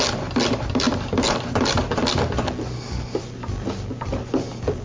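Screwdriver turning the screw of a hose clamp on a backpack blower's intake pipe: a run of short scraping clicks, about four a second, for the first couple of seconds. They stop, and a few soft knocks follow as the pipe is handled.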